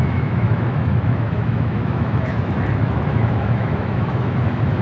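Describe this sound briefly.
City street traffic with voices.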